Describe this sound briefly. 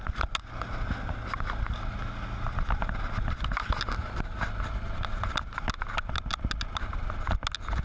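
Dirt bike engine running under way on a rough dirt trail, heard close up from the bike, with many sharp clicks and knocks over the engine sound throughout.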